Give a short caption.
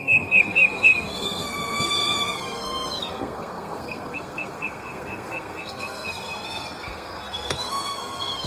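Spotted hyena cubs whining and squealing in high, wavering cries, several times.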